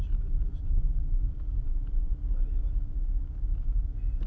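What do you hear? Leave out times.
Inside-the-cabin drone of a car driving on snowy streets: engine hum and tyre rumble.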